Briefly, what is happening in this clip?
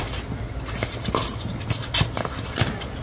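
Pickleball rally.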